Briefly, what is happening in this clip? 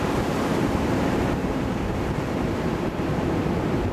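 Toyota 4Runner driving slowly along an off-road trail: the engine running under steady tyre and road noise, with wind noise on the microphone.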